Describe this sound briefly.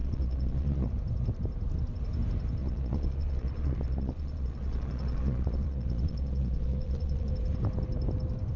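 Wind buffeting the microphone of a camera on a moving e-bike: a loud, steady low rumble, with the bike's rolling noise on pavement beneath it.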